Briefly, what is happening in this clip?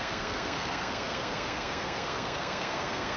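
Loud, steady rush of wind over the microphone of a motorcycle ridden at high speed.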